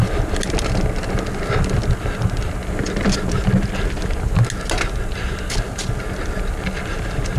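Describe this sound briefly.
Mountain bike riding a dirt trail, heard from a chest-mounted action camera: a steady rumble of wind buffeting and tyre noise, broken by scattered sharp knocks and rattles over bumps.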